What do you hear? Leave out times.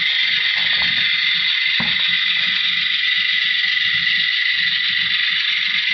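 Model railroad tank cars rolling along the track: a steady high rolling hiss of metal wheels on rail.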